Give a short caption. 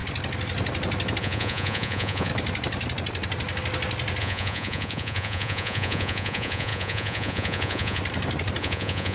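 A wooden fishing boat's inboard engine running steadily while under way, with a fast, even knocking pulse.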